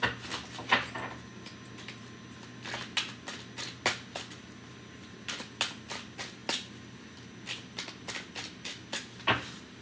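Tarot cards being shuffled and handled by hand: an irregular run of sharp clicks and snaps from the card edges, loudest near the start and again near the end.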